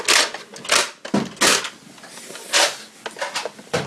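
Sharp plastic clicks and clacks of Nerf foam-dart blasters being handled, about five distinct knocks at irregular spacing with fainter ticks between.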